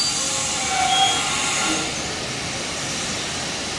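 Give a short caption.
GWR Manor-class 4-6-0 steam locomotive 7828 Norton Manor and its train rolling slowly into a station.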